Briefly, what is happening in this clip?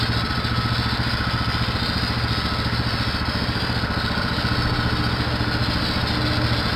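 Gas-engine pressure washer running steadily, with the hiss of its spray wand on paver stones.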